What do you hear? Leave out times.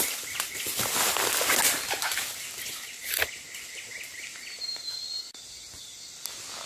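Outdoor forest sound.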